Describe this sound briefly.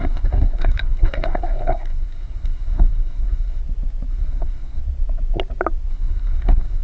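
Muffled underwater sound heard through a GoPro Hero 3's waterproof housing held in a creek: a steady low rumble of moving water, with scattered clicks and knocks and a few louder clusters of them.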